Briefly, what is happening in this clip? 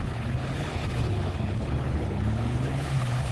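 Rock crawler's engine revving up and down over and over, in repeated rising and falling surges, as the tube-framed buggy claws its way up a steep, loose dirt and rock climb.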